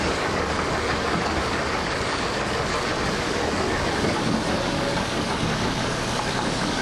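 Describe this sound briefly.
Steady, even rushing noise of heavy machinery at a gravel crushing site: a wheel loader and a mobile crushing and screening plant running.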